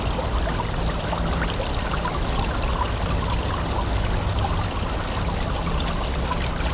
fountain outside the garden centre
the federal motorway 100 connects now the districts berlin mitte, charlottenburg-wilmersdorf, tempelhof-schöneberg and neukölln. the new section 16 shall link interchange neukölln with treptow and later with friedrichshain (section 17). the widening began in 2013 (originally planned for 2011) and shall be finished in 2017.
sonic exploration of areas affected by the planned federal motorway a100, berlin.
march 12, 2016